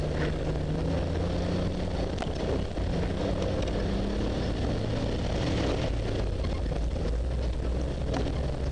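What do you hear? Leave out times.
Jeep CJ-7's engine running at low speed as it crawls over a rocky dirt trail, its note rising and falling a little, with scattered knocks and rattles and some wind on the microphone.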